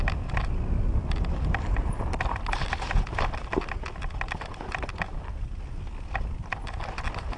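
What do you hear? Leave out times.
Mountain bike clattering and rattling down a rocky trail, tyres knocking over loose stones and the frame and chain rattling in a constant irregular patter. A low rumble of wind on the microphone runs underneath.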